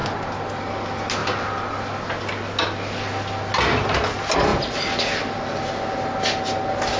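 Whirlpool built-in oven door being handled, with two sharp knocks about three and a half seconds in, less than a second apart, and lighter clicks and rattles around them.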